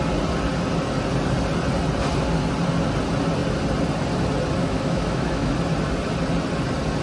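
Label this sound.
bakery machinery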